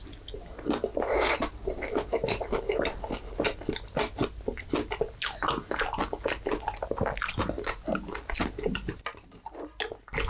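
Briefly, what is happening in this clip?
Close-miked eating of a soft flour-tortilla taco.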